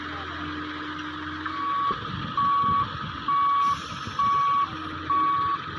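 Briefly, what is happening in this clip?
Wheeled excavator's diesel engine running steadily.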